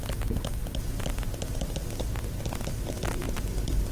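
A stylus tip tapping and scratching on a tablet screen during handwriting: a faint, irregular run of small ticks.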